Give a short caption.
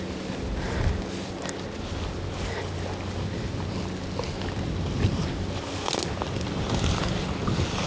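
A steady low motor hum runs under the scene.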